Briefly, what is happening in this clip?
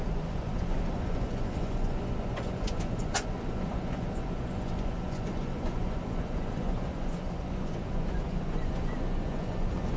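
A four-wheel drive's engine and tyres running on a dirt road at about 30 to 38 km/h, a steady low rumble heard from inside the cabin. A few sharp clicks are scattered through it.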